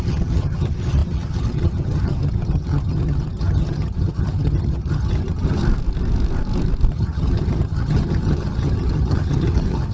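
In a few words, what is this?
wind noise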